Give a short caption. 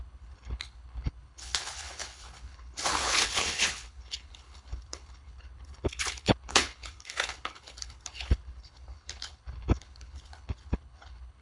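Plastic wrapping crinkling in short spells.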